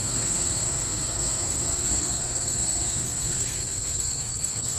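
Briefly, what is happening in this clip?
Steady, faint, high-pitched insect chorus from the surrounding grass and trees, holding one pitch without change, over a low background rumble.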